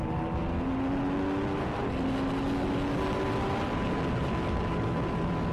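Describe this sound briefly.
Formula 1 car's turbocharged V6 hybrid engine at speed, heard from the driver's helmet camera. Its note climbs and steps as the driver changes gear.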